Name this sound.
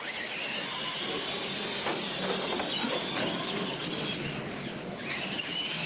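RC truck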